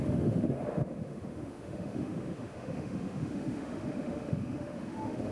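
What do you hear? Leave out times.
Wind buffeting the camcorder's microphone.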